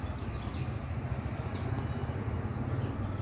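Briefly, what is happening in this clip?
Steady low outdoor rumble.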